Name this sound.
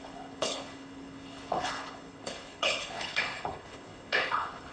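stirring in pot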